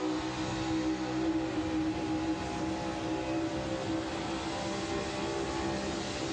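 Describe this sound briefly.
Pickup truck engine held at full throttle at a steady high rev, dragging a weight-transfer pulling sled under load.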